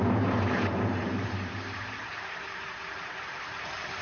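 Bus engine running with a steady low hum, loud at first and dying down to a quieter steady level within about two seconds.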